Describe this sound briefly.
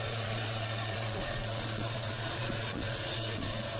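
Footsteps on a leaf-covered dirt trail, a few soft knocks at uneven intervals, over a steady rushing noise with a low hum.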